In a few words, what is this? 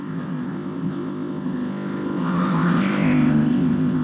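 vehicle engine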